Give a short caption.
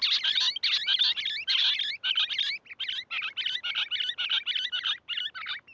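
Rapid, chattering bird calls, the 'Lahori' call (the uploader tags it as a Lahori quail), made of dense trains of quick high notes.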